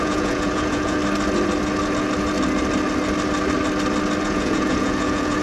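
Metal lathe running steadily with an even hum, its chuck spinning as it turns a bronze-filled PTFE compressor seal blank.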